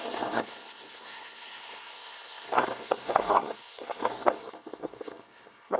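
Snow shovel scraping across a paved path and pushing snow, in one bout near the start and another about two and a half seconds in, with a few shorter scrapes after.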